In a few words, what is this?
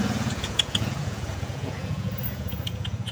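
vehicle engine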